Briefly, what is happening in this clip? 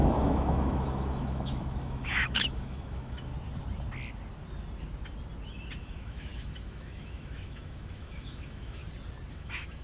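European starlings calling with scattered short chirps and whistles.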